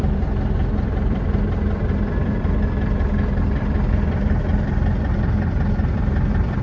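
Force Tempo Traveller's diesel engine idling, a steady low hum with an even drone, heard inside the passenger cabin.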